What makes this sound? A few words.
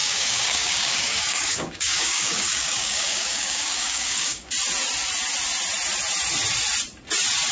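spray gun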